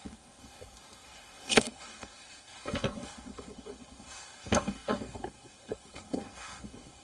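Scattered sharp clicks and knocks of small objects being handled: one sharp snap about one and a half seconds in, then clusters of knocks around three and five seconds, a few with a short ringing tone.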